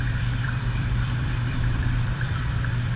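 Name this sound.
hum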